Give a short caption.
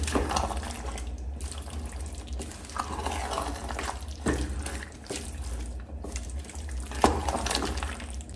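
Wooden spatula stirring mutton in a wet, spiced onion masala in an open pressure cooker, the food sizzling and squelching.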